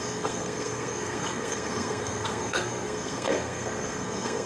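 Kitchen tongs serving spaghetti from a pan: two light clicks a little under a second apart, over a faint steady high-pitched hum.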